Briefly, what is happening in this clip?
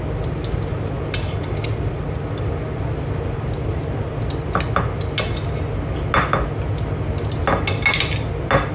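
Metal utensils clinking and tapping against a ceramic dinner plate as food is set on it. The clinks are scattered and irregular.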